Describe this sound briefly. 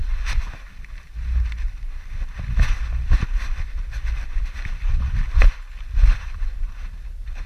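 Low rumbling wind and handling noise on a camera strapped to a dog's back, buffeted as the dog moves.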